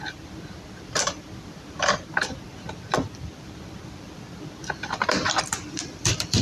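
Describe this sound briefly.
Light clicks and taps of hands handling and fitting the wall pieces of a model engine house.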